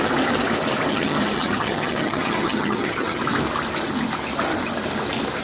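Thick, dark kalu dodol mixture cooking in a large wok, a wet bubbling and sloshing with scattered small pops as it is worked with a wooden paddle.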